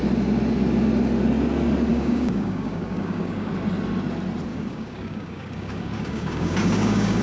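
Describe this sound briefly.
Diesel tractor engine running under changing throttle.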